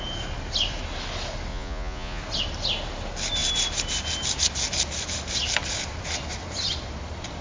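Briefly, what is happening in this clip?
Dry pastel stick scratching across sketchbook paper in short strokes.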